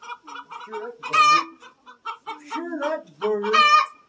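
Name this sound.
chicken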